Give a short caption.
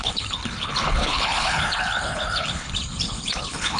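Chickens clucking, with small birds chirping and a run of fine high ticks. There are a few sharp clicks.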